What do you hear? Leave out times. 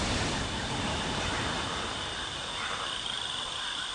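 Jungle ambience: a steady chorus of frogs and insects with short bird chirps, building up gradually.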